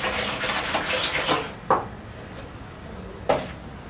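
Wooden spoon stirring wet cake batter of margarine, sugar and eggs in a plastic bowl, a wet churning sound that stops after about a second and a half. Three sharp knocks follow.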